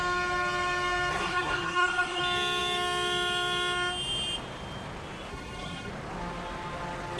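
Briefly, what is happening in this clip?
Several tractor horns sounding together in long, held blasts over a low rumble.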